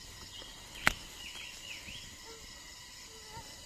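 Jungle ambience: a steady high drone of forest insects with a few short bird chirps, and a single sharp snap about a second in as a hand picks at rotten wood to pull out a wood-boring grub.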